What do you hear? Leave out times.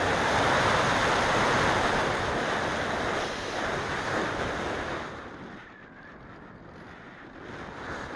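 Airflow rushing over an RC slope glider's onboard camera microphone, a steady rush of wind noise that swells and fades in slow waves.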